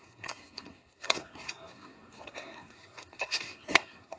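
Irregular sharp slaps and knocks from a nylon net full of live fish being handled on the ground, with the fish flapping against each other and the ground; two of the slaps come close together near the end.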